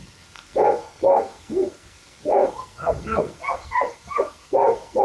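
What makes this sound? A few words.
dog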